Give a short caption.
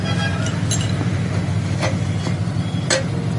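A machine's motor running with a steady low hum.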